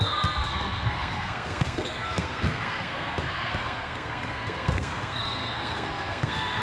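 Irregular dull thumps, about one or two a second, over a murmur of voices.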